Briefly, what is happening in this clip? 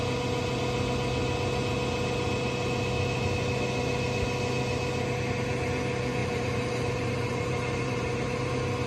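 Okuma Genos L3000-E CNC lathe turning a metal bar: a steady whine and hum from the spinning spindle and machine.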